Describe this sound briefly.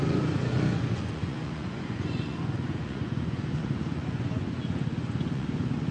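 Dense motorbike and scooter traffic, heard from a motorcycle riding slowly through it: many small engines running together in a steady low rumble.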